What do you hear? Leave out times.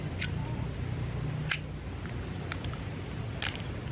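Water dripping off a wet metal windproof lighter into a glass bowl of water.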